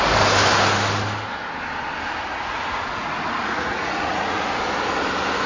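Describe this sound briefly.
Camouflaged Jaguar XF prototype driving past on a wet track: engine with the hiss of tyres on wet tarmac, swelling as it nears.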